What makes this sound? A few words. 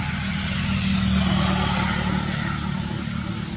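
vehicle engine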